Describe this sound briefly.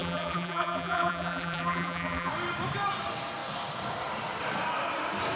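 Basketball dribbled on a hardwood gym floor, with repeated bounces echoing in the large hall while voices call out over the play.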